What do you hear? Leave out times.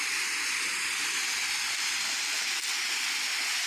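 Waterfall flowing down a sloping rock face into a pool: a steady, even rush of water.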